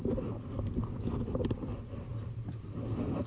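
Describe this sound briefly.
Steady wind rumble buffeting the microphone, with wind and choppy water around an inflatable boat.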